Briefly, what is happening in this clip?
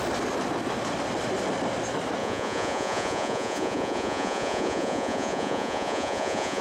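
Metra bilevel commuter coaches rolling past close by, with the steady noise of steel wheels on the rails and clickety-clack over the joints.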